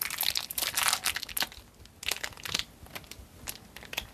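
Crinkling and crumpling of an air-dry clay packet's wrapper handled in the hands: a dense run of crackles over the first two seconds, thinning out after.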